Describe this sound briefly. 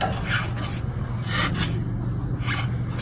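Steady high-pitched chirring of insects, with a few faint clicks and scrapes as the gas valve's control knob is turned by hand.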